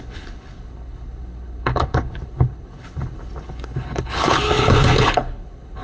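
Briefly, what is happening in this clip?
A power drill running in three short bursts, among clicks and knocks of tools and parts being handled.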